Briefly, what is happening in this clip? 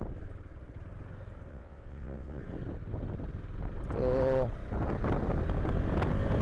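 KTM motorcycle engine running while riding over a rough dirt track.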